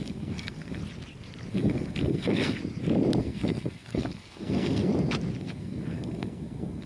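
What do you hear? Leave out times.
Wind buffeting the microphone in uneven low gusts, with a few sharp clicks scattered through.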